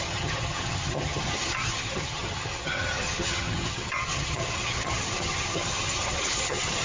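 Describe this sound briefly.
Wooden spatula stirring and scraping black beans, garlic and long green chilies frying in oil in a stainless steel pan, with scattered sharp taps of the spatula on the pan.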